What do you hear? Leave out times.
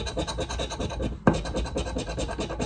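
A large coin scraping the coating off a paper scratch-off lottery ticket in rapid back-and-forth strokes.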